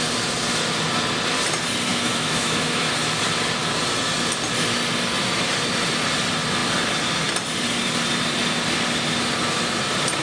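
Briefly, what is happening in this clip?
Large Mattison surface grinder running.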